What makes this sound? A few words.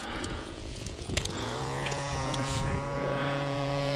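chainsaw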